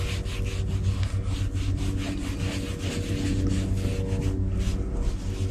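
A cloth rubbing mink oil into a leather knife sheath: quick, soft strokes, several a second, over a steady low hum.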